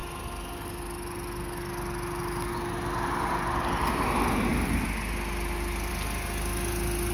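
Peugeot 207 CC idling with a steady hum. Around the middle, another car passes on the road, its noise swelling and fading.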